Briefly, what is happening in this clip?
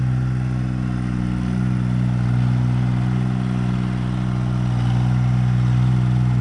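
Old New Holland compact tractor engine running steadily while it pulls a box blade.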